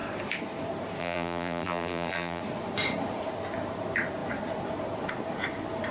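Irregular small clicks and taps from handling a Baader Hyperion 8-24mm Mark IV zoom eyepiece, as it is turned over in the hands and its eyepiece-end parts are worked.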